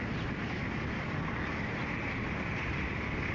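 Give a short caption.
Steady rumbling noise with a hiss on top, like street traffic, from an old black-and-white film's soundtrack.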